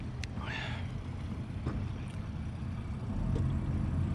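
Outboard boat motor running at low speed: a steady low hum that grows louder a little over three seconds in.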